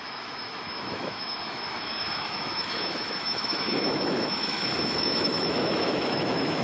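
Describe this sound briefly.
Cessna Citation CJ3 business jet taking off on its twin Williams FJ44 turbofans.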